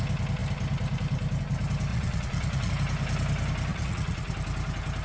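A machine's engine running steadily, with a fast, even pulse and a low hum.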